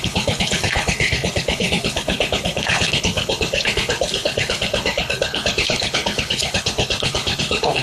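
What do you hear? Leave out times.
A small engine running steadily with an even, fast putt-putt rhythm, with a few short sharp noises over it.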